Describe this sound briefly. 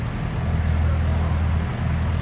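Steady low rumble with a few faint, short high chirps.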